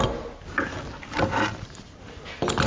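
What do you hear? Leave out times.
Wooden handscrew clamps being loosened, pulled off a glued-up rocker and hung on a wall rack: an irregular run of sharp wooden knocks and clacks.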